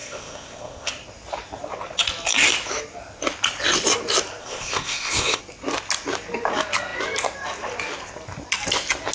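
Close-up chewing and biting of food, with irregular wet mouth clicks and crunches, the loudest about two and a half seconds in.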